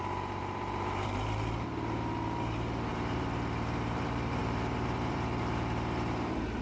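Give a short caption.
Eicher 485 tractor's three-cylinder diesel engine run up on the throttle.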